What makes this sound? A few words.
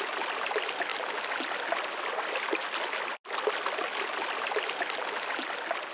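running water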